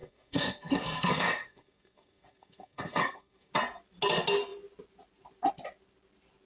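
A German Shepherd nosing at dishes in a stainless-steel sink, the dishes clinking and rattling in short, irregular bursts.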